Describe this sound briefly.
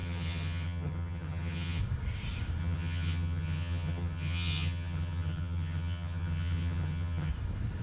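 Steady low rumble of wind and tyre noise on a bike-mounted camera riding on a bitumen road.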